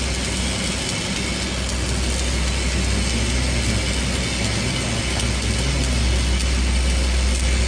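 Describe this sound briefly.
Stick (shielded metal arc) welding: the electrode's arc crackles and sizzles steadily as a bead is run along a steel corner joint. A low hum sits underneath and briefly drops out a few times.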